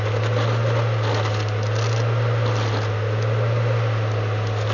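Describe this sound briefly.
Small electric ventilation fan in a hornet-suit hood whirring with a steady low hum.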